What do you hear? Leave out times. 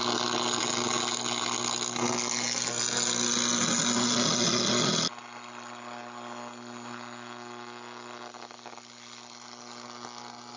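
High-voltage arc driven by a stack of microwave oven transformers, burning through a flat-screen TV's circuit boards.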